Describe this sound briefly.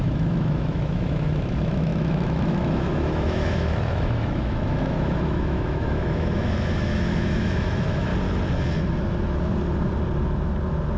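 Motorcycle engine running while riding along a street, with wind rushing over the action camera's microphone as a steady low noise.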